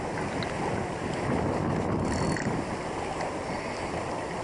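Strong wind buffeting the microphone, with the mechanical whirr of a 3000-size spinning reel being cranked to retrieve the line.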